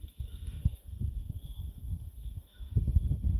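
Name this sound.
footsteps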